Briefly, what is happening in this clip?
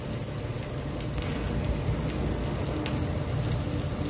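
Stick welding arc from a Classic ARC 200E inverter welder burning a 2.5 mm electrode at about 103 A: a steady crackle and hiss.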